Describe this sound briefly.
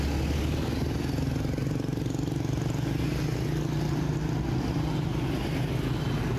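Small motorbike engine running steadily close by, a low drone amid the noise of scooter traffic.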